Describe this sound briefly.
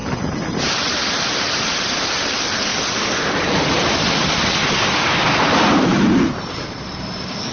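Steady roar of wind across the microphone on a carrier flight deck, mixed with the noise of running jet engines and a faint high turbine whine in places.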